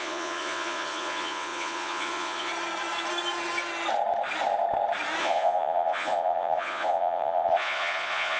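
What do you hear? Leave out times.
Huina remote-controlled toy excavator working.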